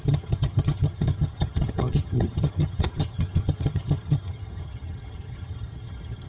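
Computer keyboard typing: a quick run of keystroke clicks that stops a little over four seconds in.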